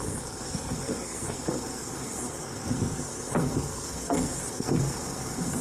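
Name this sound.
footsteps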